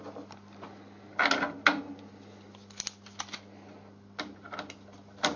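Tools and small bolts being handled on a workbench, with scattered clicks and knocks. About five seconds in comes a quick run of clicks from a ratchet screwdriver starting to drive an M6 Allen bolt into the conversion-kit bracket.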